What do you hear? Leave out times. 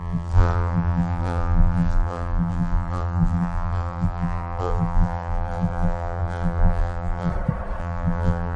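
A cyclist's hard, heavy breathing while pedalling uphill, picked up close by a chest-worn lavalier mic, over a steady low rumble of wind on the microphone. Irregular clicks and knocks from the bike come through.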